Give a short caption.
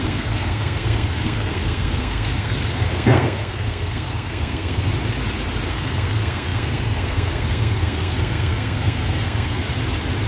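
Carrots and meat sizzling steadily in oil in a large kazan, the pilaf base (zirvak) frying, over a low rumble.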